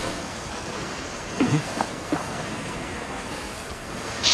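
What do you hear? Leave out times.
Steady rushing noise ambience from an anime soundtrack.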